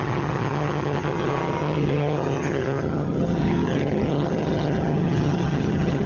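Crypton 135 underbone motorcycle's engine running on the move, heard from the riding position with wind noise. Its pitch slides down about two to three seconds in as the revs drop, then holds steady.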